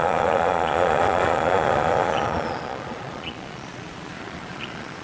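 A long, slow, deep exhalation through the mouth, a breathy rush that fades out over about three seconds, as part of a deep-breathing exercise. After it there are only a few faint bird chirps.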